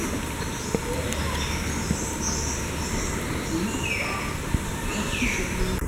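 Rainforest ambience: a steady background hiss with faint bird calls, including two short falling calls a little before the end.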